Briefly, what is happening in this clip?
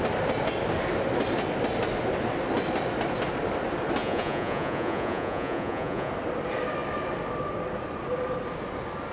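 A Paris Metro MF 67 train running across a steel viaduct.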